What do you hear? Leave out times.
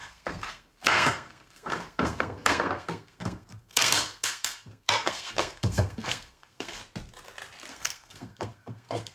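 Steel pry bar working old knotty-pine floorboards loose: a run of irregular, sharp wooden knocks and thunks as the bar is struck and levered under the boards.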